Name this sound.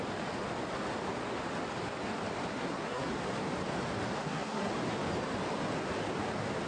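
stream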